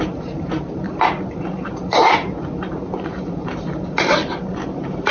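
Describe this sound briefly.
Eating sounds: a spoon clinking and scraping in a wooden bowl, with chewing and scattered irregular knocks of things handled on the table.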